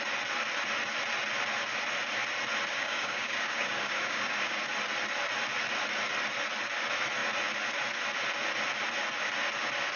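PSB7 ghost box scanning radio stations in reverse sweep, played through stereo speakers: a steady hiss of radio static.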